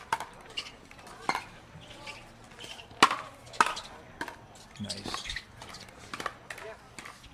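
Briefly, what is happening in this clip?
Pickleball paddles hitting a plastic ball back and forth in a rally of net exchanges: a run of sharp pops at uneven spacing.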